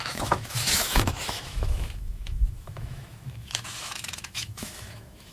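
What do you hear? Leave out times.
Glossy pages of a large hardcover book being turned, the paper swishing and rustling several times, with short clicks in between.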